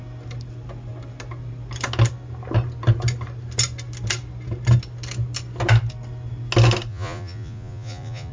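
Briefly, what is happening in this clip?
Pressure cooker lid being worked open by its handle: scattered metal clicks and knocks.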